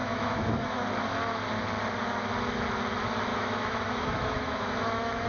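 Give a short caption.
FPV racing quadcopter's brushless motors and propellers whining, heard close from the camera mounted on the drone, the pitch shifting a little with throttle.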